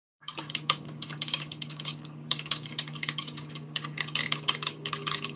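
Rapid, irregular light clicking of a tool and fingers working the screw of the air-intake hose clamp in the engine bay, over a steady low hum.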